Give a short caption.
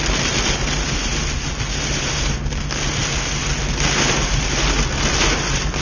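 Heavy rain beating on a car's roof and windshield, heard from inside the cabin, with a steady low hum from the moving car underneath.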